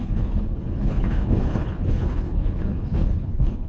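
Tram running on its rails, heard from on board: a steady low rumble of wheels on track with creaks and rattles from the car.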